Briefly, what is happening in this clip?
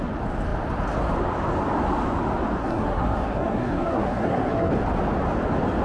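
Steady city street traffic noise: a continuous hum of passing cars.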